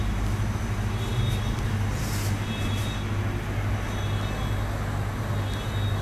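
Steady low hum of refrigerated drinks display cases, the compressors and fans running.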